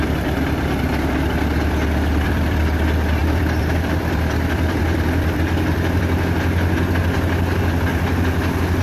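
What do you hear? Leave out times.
Small dump truck's engine running steadily while its hoist raises the loaded bed to tip out soil, the engine note swelling louder a few times.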